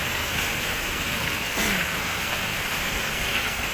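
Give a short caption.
Steady hiss of light rain falling.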